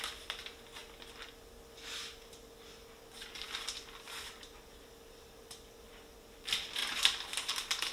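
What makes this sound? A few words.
aluminium foil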